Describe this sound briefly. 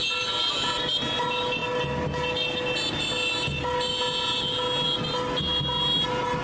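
Vehicle horns honking almost without a break, several overlapping, over running engines.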